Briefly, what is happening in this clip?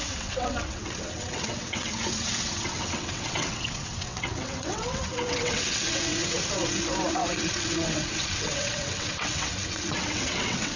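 Meat and corn sizzling over hot charcoal on a kettle grill, a steady hiss, with a few sharp metallic clicks of tongs against the grill grate.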